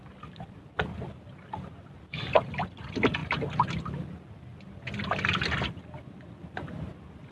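Water lapping and splashing against the hull of a small paddled boat. It is faint, with scattered small ticks and two short, louder splashy washes about two and five seconds in.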